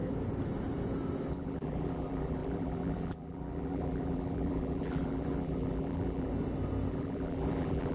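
Steady low drone of heavy machinery with a constant hum. It drops off sharply about three seconds in and builds back within half a second.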